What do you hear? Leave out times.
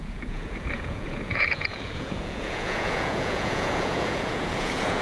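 Caribbean surf washing in over shallow sand right at the microphone, with wind buffeting the mic.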